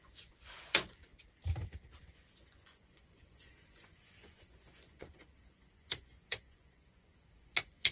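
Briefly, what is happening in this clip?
Scattered sharp clicks, taps and handling noises of plastic electrical fittings being pressed, snapped and fastened into place as a wall light switch, socket strip and junction box are mounted.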